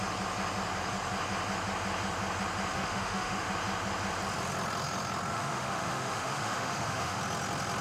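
Ford 6.0 Powerstroke V8 turbo-diesel idling steadily just after starting. Its deepest rumble lightens about halfway through.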